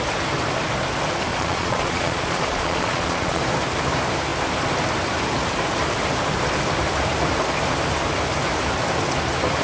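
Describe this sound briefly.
Steady rain, an even hiss of rainfall with no breaks or changes.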